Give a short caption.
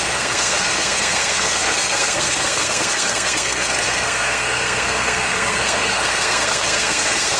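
Ford Transit van's diesel engine running at idle, cold, having just caught after a hard start with cranking trouble.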